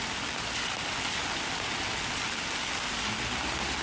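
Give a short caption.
Steady rain falling, a continuous even hiss with occasional sharp ticks.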